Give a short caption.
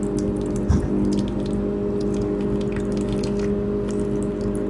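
Water from a tap running into a bathroom sink, a steady wash of water over a low hum, with four short sharp clicks spread through.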